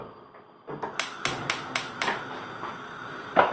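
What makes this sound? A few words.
gas stove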